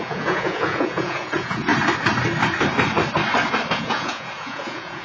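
Freight train of open-top hopper cars rolling past, with the wheels clattering in rapid clicks over the rails. The clatter swells for about four seconds, then eases back to a steady rumble near the end.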